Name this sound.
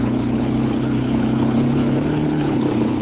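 motorcycle engine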